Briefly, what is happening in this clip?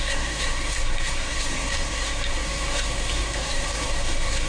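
Small Torx screwdriver turning tiny screws into a circuit board, making scattered faint ticks and clicks.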